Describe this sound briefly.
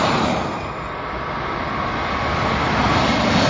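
High-speed trains passing at speed, one after another: each pass is a rising and fading rush of air and wheel noise, and one carries a falling whine as it goes by. The last pass is a Renfe AVE high-speed train.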